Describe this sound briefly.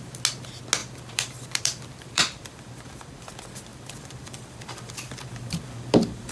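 A series of sharp plastic-and-metal clicks and snaps as an iPod Touch is pressed shut and its display clips seat into the case.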